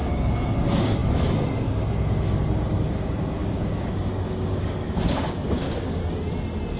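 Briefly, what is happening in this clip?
Interior of a moving city bus: a steady low rumble from the drive and road, swelling at times, with a thin high whine that slowly rises and falls.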